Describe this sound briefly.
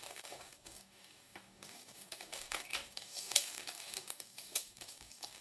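A utensil stirring thick chocolate brownie batter in a mixing bowl, with irregular clicks and scrapes against the bowl's sides.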